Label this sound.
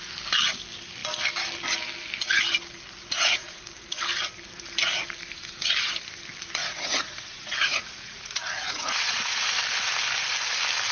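frying pan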